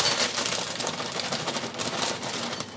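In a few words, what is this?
plastic bag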